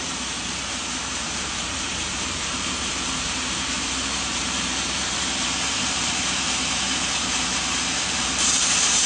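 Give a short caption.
Sawmill running with a steady engine drone.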